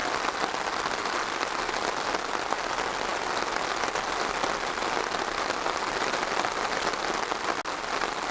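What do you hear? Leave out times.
Steady rain falling: a constant, even hiss that holds the same level throughout.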